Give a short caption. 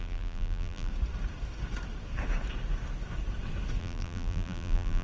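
Wind rumbling on a GoPro's microphone while cycling, with scattered clicks and rattles from the bicycle riding over the road.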